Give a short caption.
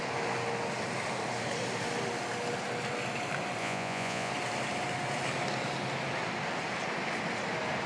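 Steady rushing noise of a giant swing-arm amusement ride running, with a low hum underneath and a few faint drawn-out tones now and then.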